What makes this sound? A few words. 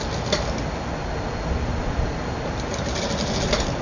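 sewing machine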